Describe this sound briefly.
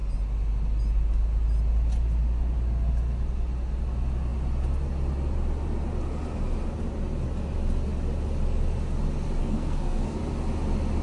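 Truck engine and road noise heard from inside the moving truck's cab: a steady low rumble.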